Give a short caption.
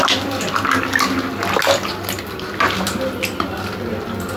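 Water splashing and sloshing as a hand stirs and turns over wet fish in a basin, with a few irregular sharp splashes.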